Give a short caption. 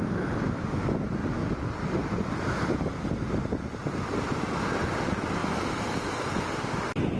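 Wind buffeting the microphone over a steady wash of ocean surf.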